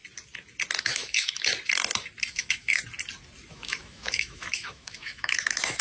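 A cat chewing food with crunchy, irregular bites in quick succession, loudest in a burst near the end before stopping abruptly.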